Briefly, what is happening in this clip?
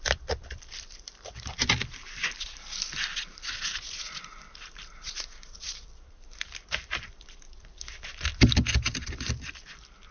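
A knife cutting and pulling meat from a skinned snowshoe hare carcass on cardboard: scattered clicks and scrapes.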